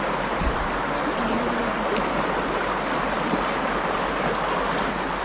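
Steady rush of a fast-flowing river running over shallow riffles.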